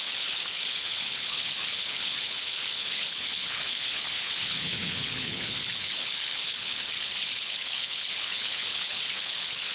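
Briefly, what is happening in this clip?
Heavy downpour: a steady, loud hiss of rain falling on a waterlogged street and pavement.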